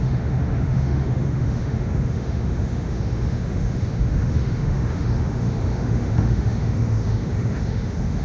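Steady outdoor background rumble, with a faint high pulsing repeating a little more than once a second and a few faint ticks.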